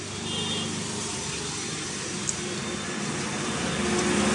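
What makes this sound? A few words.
vehicle engine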